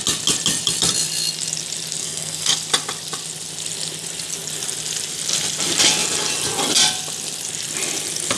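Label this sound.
frying pan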